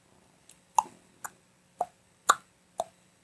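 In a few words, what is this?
clicks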